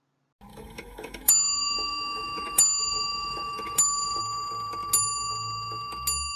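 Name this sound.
clock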